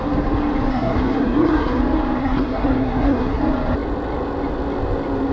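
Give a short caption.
Electric mountain bike riding on asphalt: the motor whines steadily.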